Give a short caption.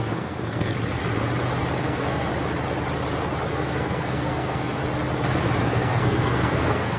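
Armstrong Siddeley Cheetah IX seven-cylinder radial aero engine running steadily on a test stand, driving its propeller.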